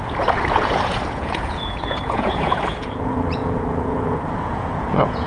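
Kayak being moved out of a reed bed: reeds brushing and scraping against the hull and paddle in scattered rustles over a steady low wind rumble on the microphone. A brief steady hum sounds a little past halfway.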